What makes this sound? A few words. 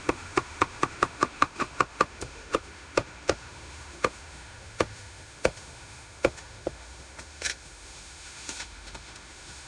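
traffic, chopping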